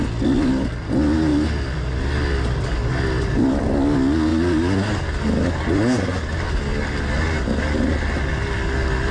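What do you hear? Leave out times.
Off-road dirt bike engine revving up and down over and over.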